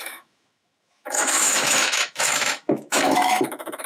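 Pieces of a home-built chain-reaction contraption clattering and rattling as they fall: after about a second of quiet, four clattering bursts over the next two and a half seconds, one with a thin metallic ring.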